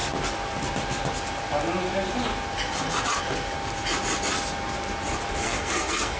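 Staedtler graphite pencil scratching across drawing paper in short, quick strokes, pressed hard.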